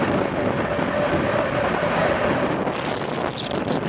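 CP 2000-series electric multiple unit running along the line, heard from an open window: steady running noise and wind rush on the microphone, with a steady hum underneath. A few short high squeaks come near the end.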